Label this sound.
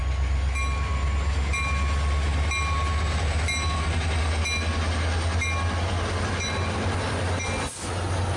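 train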